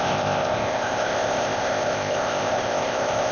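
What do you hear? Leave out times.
UHF vibrating gold concentrator table running with water flowing across its deck: a steady machine hum under the hiss of running water.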